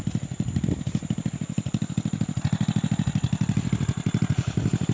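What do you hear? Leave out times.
Motorcycle engine running as the bike is ridden, heard from the rider's seat.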